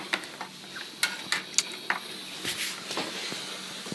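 A few faint clicks and taps scattered through a quiet room: handling noise from a phone camera and hands moving about inside an opened computer case.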